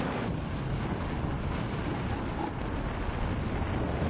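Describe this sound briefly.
Loud, steady wind rushing over the microphone of a camera carried by a skier going downhill, mixed with the hiss of skis sliding over packed snow.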